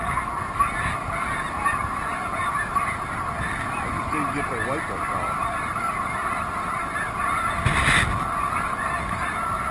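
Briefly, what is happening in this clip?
A large flock of snow geese calling, a faint, steady chorus of many overlapping calls.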